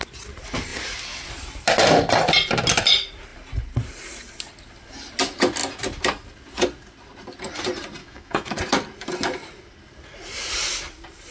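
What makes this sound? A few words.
handling noise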